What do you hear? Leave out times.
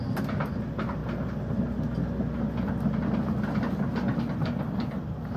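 Case CX130D tracked excavator's diesel engine running at a steady pitch, with sharp metallic clanks and knocks from the machine.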